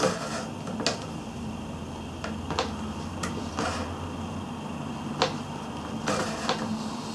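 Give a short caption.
Hand saddle stitching in leather: needles pushed through pre-punched stitch holes and the thread pulled through and tightened, giving scattered light clicks and brief rasps.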